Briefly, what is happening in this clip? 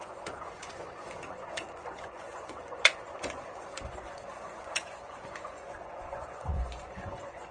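Scattered sharp clicks and light metal taps from handling a flexible metal electrical conduit and its sheet-metal bracket on top of an electric water heater.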